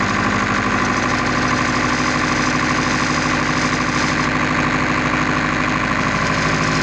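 Powertrac Euro 55 tractor's diesel engine running at raised speed in neutral, about 1,600–1,700 rpm, steady, its pitch stepping up slightly about a second in. Around this speed the engine hits a resonance that sets the left mudguard vibrating hard, which the owner takes for a manufacturing fault.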